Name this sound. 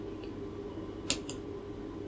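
circuit board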